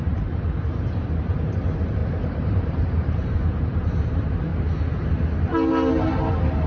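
Diesel locomotive's air horn sounding one short blast, a chord of several notes lasting about half a second, about five and a half seconds in, over a steady low rumble.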